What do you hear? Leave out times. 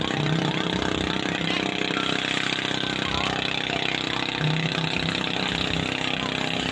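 A small boat engine running at a steady, even drone, with faint voices of people in the water.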